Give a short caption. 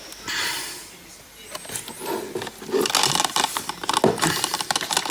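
Plastic Blu-ray keep case being picked up and handled, with rustling and scraping.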